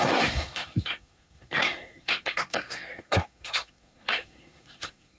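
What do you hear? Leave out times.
Hands handling an earbud box's packaging and cable.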